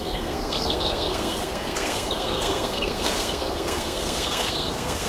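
Open steppe ambience: a steady low rush of wind with small birds chirping and trilling in short high-pitched snatches.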